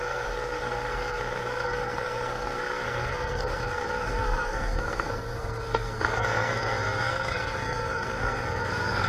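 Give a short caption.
Small YD100 two-stroke engine on a motorized bicycle running at a steady speed.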